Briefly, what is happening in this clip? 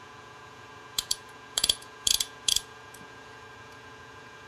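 Ratchet thimble of a bore micrometer clicking in short sets of quick clicks as it is tightened in a bushing's bore to take a measurement.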